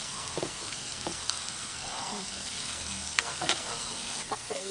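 Beef sizzling steadily on a hot dome grill pan over a portable gas stove, with a few sharp clicks of metal tongs and scissors against the pan.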